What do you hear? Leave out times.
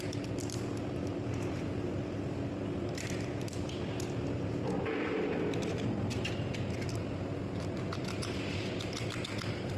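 Raw crab shells cracking and snapping as they are pulled apart by hand, in scattered sharp clicks, over a steady hum.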